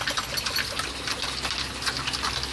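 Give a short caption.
White homing pigeons pecking grain from a wooden trough feeder: a dense, irregular pattering of small clicks as beaks strike seeds and wood.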